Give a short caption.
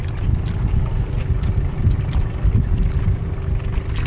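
Wind buffeting the microphone, a steady low rumble, with a faint steady hum underneath and a few light clicks.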